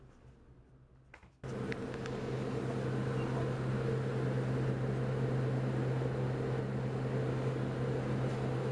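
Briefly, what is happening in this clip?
Walk-in cooler refrigeration unit running.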